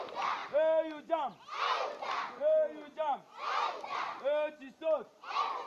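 A group of schoolchildren chanting together in rhythm: a pair of loud "Hey! Hey!" shouts followed by a short sung phrase, repeating about once a second.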